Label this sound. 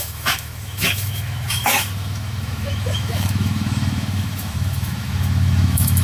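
dog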